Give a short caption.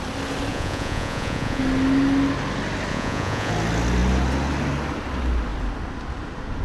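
Lowered cars, a Volkswagen Scirocco R and an Audi A4, driving off at low speed, engines running with a low hum and tyre noise.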